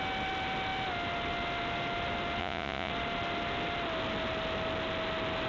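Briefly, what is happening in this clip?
Electric ducted fan of an EF-16 RC jet running hard, heard from a camera on board: a steady high whine over loud rushing noise.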